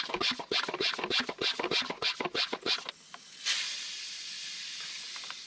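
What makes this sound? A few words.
pressure sprayer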